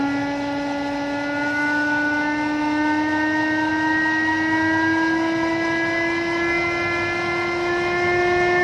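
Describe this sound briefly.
Revolt electric motorcycle's drive motor whining as the rear wheel spins free on the centre stand, a blend of several tones that climb slowly and steadily in pitch as the speed builds from about 30 to over 60 km/h.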